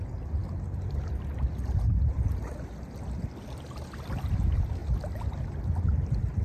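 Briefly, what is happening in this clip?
Small lake waves lapping and washing onto a sandy shore, over a low, uneven rumble of wind on the microphone.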